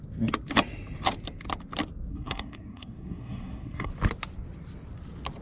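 Spring-loaded jumper clamps of a portable jump pack clicking and rattling as they are clipped onto a tractor battery's terminals: a string of irregular sharp metallic clicks and clatters.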